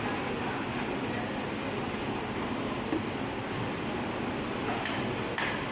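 Blade blows on a thick wooden chopping block as a large fish is cut: a run of sharp knocks, about two a second, in the last two seconds, over a steady background din.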